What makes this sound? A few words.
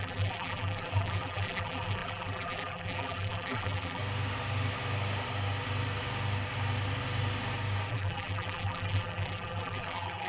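milling machine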